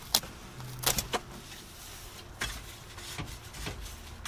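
Irregular clicks and knocks, about half a dozen, from a truck seat's frame and foam cushion being worked at with gloved hands and a hand tool.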